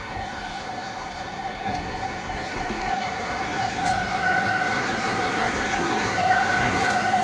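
Electric locomotive passing slowly at the head of a heavy freight train: a steady high whine with a second, higher tone above it, over a rumble of wheels on rails that grows louder.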